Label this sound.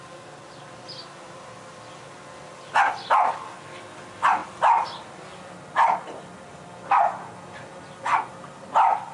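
dog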